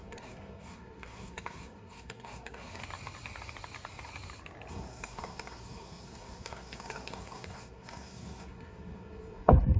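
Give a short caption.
Aerosol spray paint can hissing in many short spurts as white paint is sprayed onto the board.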